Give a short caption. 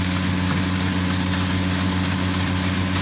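Ventrac 4500Z compact tractor's diesel engine running at a steady, constant speed while driving its front LX523 two-stage snow blower, which is throwing snow; a steady engine drone over an even hiss of the blower and the thrown snow.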